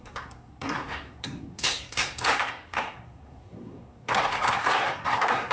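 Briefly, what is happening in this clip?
Metal tongs clinking against ice cubes in an ice container.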